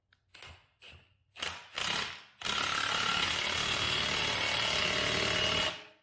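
Cordless impact gun hammering on the forcing screw of a ball joint press, pressing an upper ball joint into a steering knuckle: a few short bursts, then a steady run of about three and a half seconds that stops abruptly.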